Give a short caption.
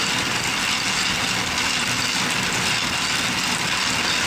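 Plastic K'nex gear train of a hand-cranked orrery turning, a steady clicking and rattling of gear teeth and rods.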